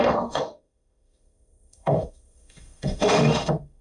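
Aluminium scrap plate handled and set down on a wooden tabletop: a series of separate knocks and scraping clunks, the loudest about three seconds in.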